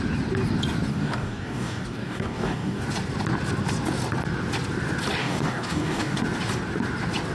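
Basketball bouncing on a court: sharp single bounces, irregular and roughly a second apart.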